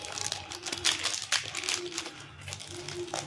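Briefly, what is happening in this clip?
Clear plastic packaging bag crinkling and rustling as it is handled and opened and cables are pulled out.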